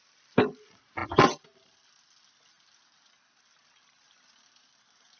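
Kitchenware being handled: one sharp knock about half a second in, then a quick double knock half a second later, over a faint steady hiss.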